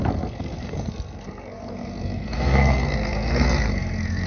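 2020 Camaro ZL1's supercharged V8 running through aftermarket headers, idling with a deep exhaust note. A little over halfway it swells into a light rev, the loudest moment, wavering in pitch before settling back.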